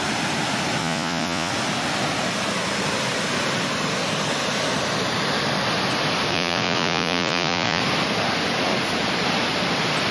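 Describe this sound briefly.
Aubrey Falls, a large waterfall on the Mississagi River, rushing steadily, an even wash of falling water with no breaks.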